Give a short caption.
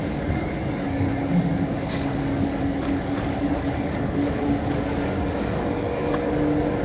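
Vertical baling press's hydraulic power unit running, giving a steady mechanical hum with a faint steady tone in it.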